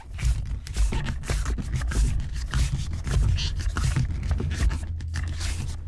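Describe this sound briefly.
Handling noise from hands working an aluminum telescoping boom pole: irregular rubbing and scraping with small knocks, over a low rumble.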